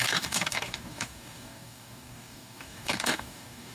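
Crinkly plastic bag of frozen vegetables being handled: a run of sharp crackles in the first second or so, and another short burst of crackling about three seconds in.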